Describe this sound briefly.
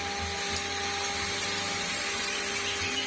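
CNC milling machine running, its spindle turning a small end mill that cuts an aluminium mold block flooded with cutting oil.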